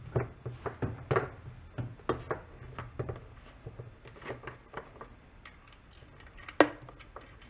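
Scattered plastic clicks and knocks from handling a Husqvarna 350 chainsaw and unscrewing its fuel cap, with one sharper click about six and a half seconds in. A low steady hum runs underneath.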